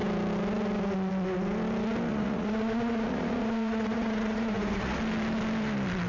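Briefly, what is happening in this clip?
FPV drone's electric motors and propellers whining steadily at close range, as picked up by the onboard camera.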